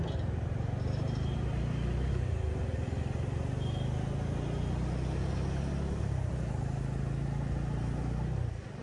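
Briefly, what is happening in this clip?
Busy road traffic heard from a motorcycle.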